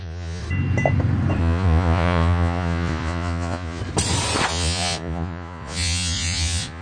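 Two hissing sprays from an aerosol can, each about a second long and about a second apart, over a steady low rumble and a few light clinks of metal parts.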